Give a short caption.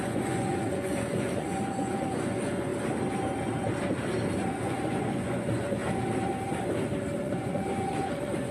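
Container freight train's loaded flat wagons rolling past over a level crossing, a steady rumble with clickety-clack of wheels on rail joints.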